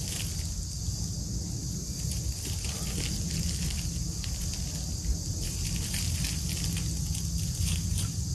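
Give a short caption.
Steady high-pitched chorus of insects such as crickets, with scattered soft rustles and clicks as hands handle soil and roots.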